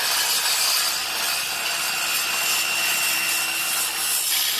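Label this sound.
power saw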